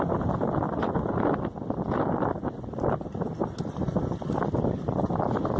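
Wind buffeting the microphone, a steady rushing with many short, irregular crackles.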